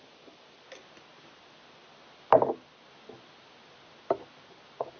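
Altar vessels being handled and set down on a table: a faint click about a second in, one loud knock about two and a half seconds in, then three lighter knocks.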